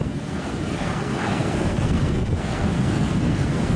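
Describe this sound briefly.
Steady wind buffeting on the microphone over the rushing roar of a Boeing 767-300ER's jet engines as the airliner rolls out and slows after landing.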